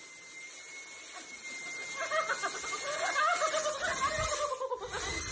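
Cordless stick vacuum running with a steady high whine and hiss as it sucks the air out of a plastic bin bag. From about one and a half seconds in, a woman laughs and shrieks over it in gliding cries.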